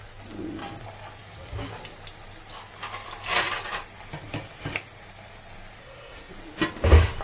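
Puri deep-frying in hot oil in a metal kadhai, a low sizzle, while a slotted metal spoon presses and turns it, clinking and scraping against the pan. A few scattered knocks, the loudest one near the end.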